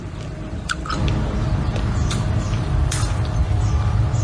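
Eating small fruit by hand: about five sharp clicks and mouth smacks, spaced unevenly, as the fruit is peeled and chewed, over a low steady rumble.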